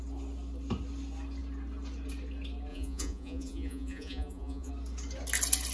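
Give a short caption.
Ingredients dropped into water in a stainless steel pot.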